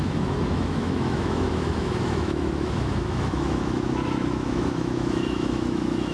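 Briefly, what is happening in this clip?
Bajaj Pulsar NS200 motorcycle engine running under way at a fairly steady pitch, heard from the rider's own bike along with road and wind rumble.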